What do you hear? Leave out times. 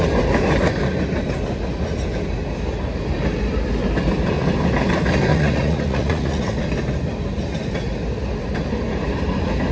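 Freight train's boxcars and flatcars rolling past: steel wheels running on the rails in a loud, steady noise, with a few clicks from the wheels.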